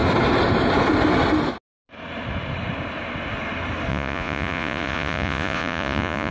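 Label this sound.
airplane engine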